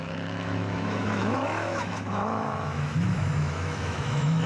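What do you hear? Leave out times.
Off-road rally cars' engines running hard on a dirt stage, the pitch repeatedly climbing and dropping with throttle and gear changes.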